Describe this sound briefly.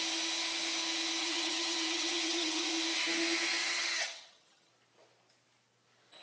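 Cordless drill countersinking holes in melamine-faced particle board.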